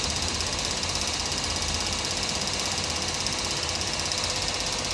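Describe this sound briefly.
Small electric pump on a diesel-filter test rig running steadily with a fast buzzing pulse, pumping liquid through the fuel filters.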